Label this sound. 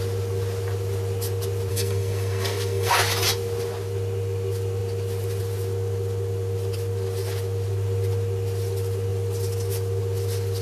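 electrical hum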